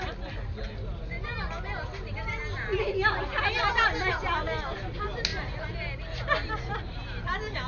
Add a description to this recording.
Community Activities, Many children on the floor painting, Aircraft flying through